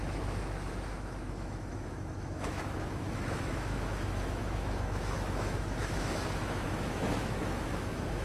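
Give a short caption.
Sea water rushing and splashing along a small tuna line-fishing boat's hull, with wind on the microphone and a steady low engine hum underneath.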